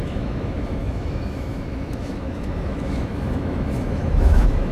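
Steady low rumble of an airliner cabin in flight, the drone of engines and air around the fuselage, swelling briefly near the end.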